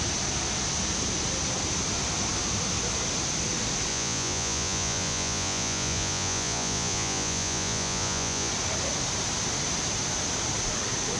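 Steady rush of running and splashing water from the pools and water features of a water park, a continuous even noise with no breaks.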